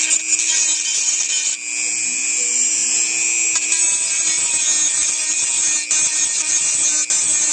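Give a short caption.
Dremel rotary tool with a grinding-stone bit running steadily at high speed, a constant whine with scraping as the stone grinds the inside of a metal lamp socket clean.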